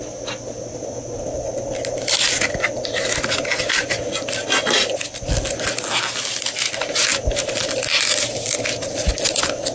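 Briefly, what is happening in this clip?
Glossy slime being worked by hand.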